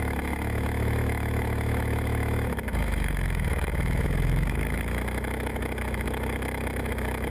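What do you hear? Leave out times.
Motor and propeller of a radio-controlled model aircraft, heard from the camera riding on it, running steadily under power with a rush of air noise.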